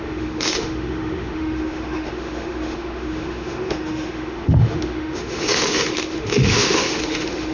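Tissue paper crinkling and rustling in a cardboard shoebox as a sneaker is handled and laid into it, with two soft thumps, about four and a half and six seconds in, that are the loudest sounds.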